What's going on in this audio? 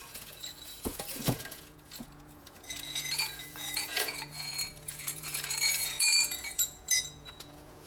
Soundscapes > Other
Metal and plastic shuffled on concrete
Small metal tubes wrapped in plastic shuffled on a concrete floor. Recorded with a Zoom h1n.
tubes, concrete, shuffle, plastic, brush, soft, metal